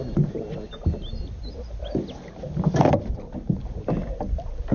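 Wind buffeting the microphone over water lapping at a boat hull, with scattered knocks on the deck. About three seconds in there is a sharp splash as a hooked Murray cod thrashes at the surface beside the boat.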